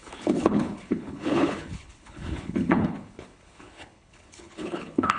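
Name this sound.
wooden frame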